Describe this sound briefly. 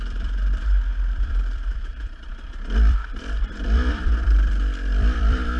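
Dirt bike engine being ridden over rough trail, its revs rising and falling again and again, with a heavy low rumble underneath.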